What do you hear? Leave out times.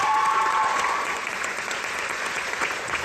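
Audience applauding after a performance.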